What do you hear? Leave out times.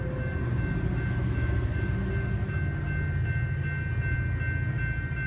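A grade-crossing bell rings throughout while a double-headed Coaster commuter train sounds its air horn in four blasts.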